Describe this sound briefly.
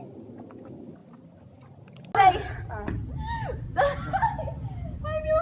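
Girls gulping water from plastic cups with small clicks and swallows.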